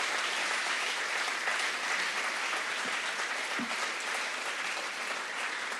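Audience applauding steadily, the clapping slowly thinning out toward the end.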